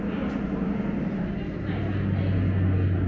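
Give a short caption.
A low rumbling drone from a museum display's audio-visual soundtrack.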